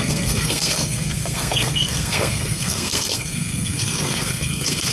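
Irregular rustles and sharp clicks, a few seconds apart, over a faint low hum that fades early on, with a couple of brief faint chirps.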